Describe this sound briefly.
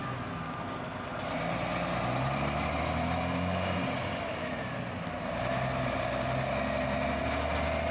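Detroit Diesel Series 60 12.7-litre inline-six turbo diesel of a 1998 Freightliner FLD semi tractor pulling through the gears.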